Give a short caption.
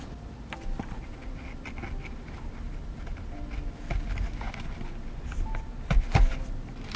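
Close-up handling of metal earrings as they are pressed into the velvet slots of a jewellery organizer box: many small clicks and taps with light clinks of the metal pieces.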